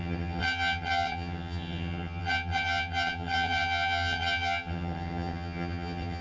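Volvo intercity bus horn sounding three quick toots, then after a short pause a longer string of toots that run together into a held blast. A steady low rumble of engine and road noise inside the cab runs under it.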